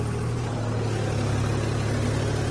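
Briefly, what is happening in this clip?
Diesel tractor engine running steadily.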